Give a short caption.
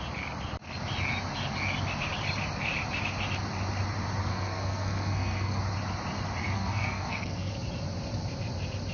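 Crickets and other insects chirping steadily, a high trill with many short repeated calls on top, over a low steady rumble.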